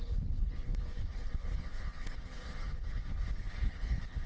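XK K110S micro RC helicopter in flight, its brushless motor and rotors giving a steady thin whine. Heavy wind buffeting on the microphone is the loudest sound.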